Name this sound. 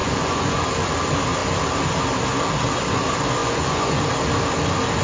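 laser engraver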